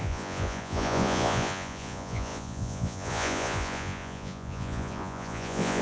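Small waves washing up a gravel shore, swelling and fading every second or two, with wind buffeting the microphone.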